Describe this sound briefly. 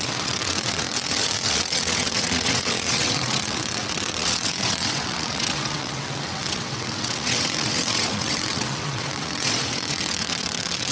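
Several riding lawn mower engines running together, a steady drone that rises and falls in pitch as the mowers rev and drive.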